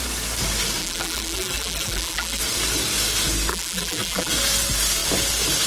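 Raw beef sizzling steadily in hot olive and sesame oil in a nonstick frying pan as a wooden spatula stirs it, with a few clicks of the spatula against the pan.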